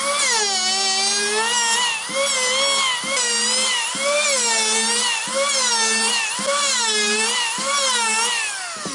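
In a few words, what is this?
power tool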